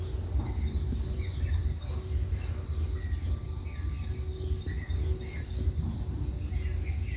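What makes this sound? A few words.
bird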